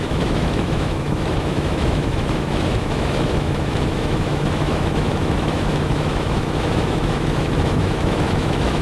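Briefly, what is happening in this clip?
2007 Suzuki SV1000S's 90-degree V-twin engine running at a steady highway cruising speed, with a constant drone under heavy wind noise on the microphone.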